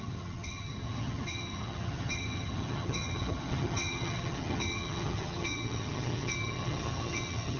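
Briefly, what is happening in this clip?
An EMD DE30AC diesel-electric locomotive rumbles past, leading a Long Island Rail Road train into the station.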